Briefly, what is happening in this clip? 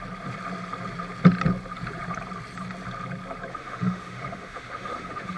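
Small sailboat's hull pounding through choppy waves: a steady rush of water and wind with irregular sharp knocks and splashes as waves hit the hull.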